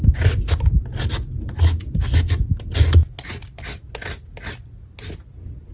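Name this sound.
vegetable peeler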